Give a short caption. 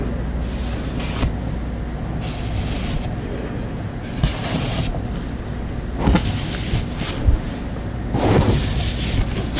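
Hands swishing and rustling close to the microphone in slow ASMR reiki plucking gestures: separate soft hissy strokes at an irregular pace, with a few light clicks.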